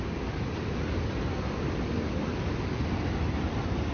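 Steady rush of sea waves breaking against coastal rocks, with wind buffeting the microphone.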